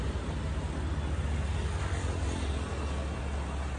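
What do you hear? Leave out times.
Steady wind rush and road noise from riding on the back of a motorcycle at highway speed, with a low, even rumble underneath.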